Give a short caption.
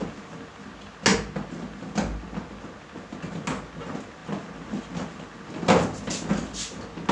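Hard plastic parts of a plastic storage cabinet knocking and clicking irregularly as they are pushed and fitted together during assembly, with scraping between the knocks.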